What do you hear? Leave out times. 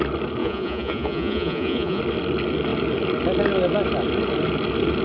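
Mountain bike rolling over a dirt and gravel track, picked up by a bike-mounted camera.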